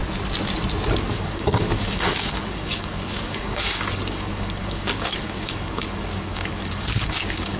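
Brass clock movement parts handled in gloved hands: scattered light clicks and taps of the brass plate and main wheel, the loudest a sharp knock about six and a half seconds in.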